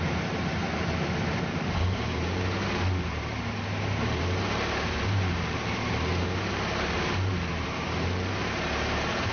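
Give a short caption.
1991 GMC Sonoma's 4.3-litre V6 running at idle, heard at the exhaust.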